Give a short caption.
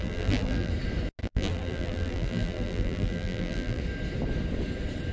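A long freight train's wagons rolling past.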